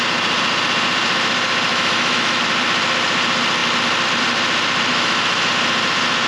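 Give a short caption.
Caterpillar 3054 (Perkins) four-cylinder diesel engine of a generator set running steadily on its newly replaced fuel injection pump and governor.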